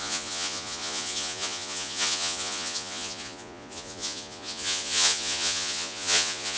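Plastic bag crinkling and rustling on and off as leftover bacon is bagged.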